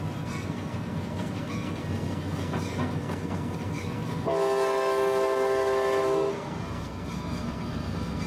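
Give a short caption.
Multi-chime air horn of an EMD GP-series diesel locomotive, heard from inside the cab, blowing two long blasts, a short one and a final long one: the long-long-short-long signal for a grade crossing. The locomotive's diesel engine drones steadily underneath, and a short hiss follows the last blast.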